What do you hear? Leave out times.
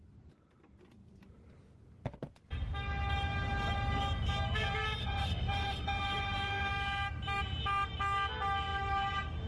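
Scattered clicks and knocks of wrench work on transmission bolts.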